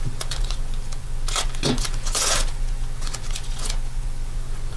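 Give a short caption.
Trading cards and a foil card-pack wrapper being handled: scattered light clicks and rustles as cards slide over one another.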